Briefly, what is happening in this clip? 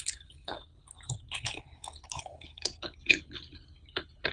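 Close-miked chewing of a cheesy pizza slice: wet mouth sounds with many short, irregular clicks and crackles.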